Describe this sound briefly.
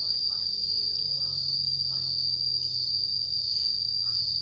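Steady high-pitched chorus of insects, with faint small knocks scattered through it.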